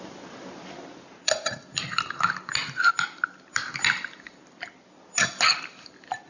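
Metal spoon stirring and scooping cooked tapioca pearls in a small glass bowl: the spoon clinks and scrapes against the glass, in several short bursts starting about a second in.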